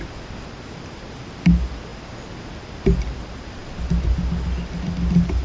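Juvenile gull working at a plastic water bowl: a splash of flicked water, two sharp knocks about one and a half and two and a half seconds in, then a low, rapid pattering of beak and feet near the end.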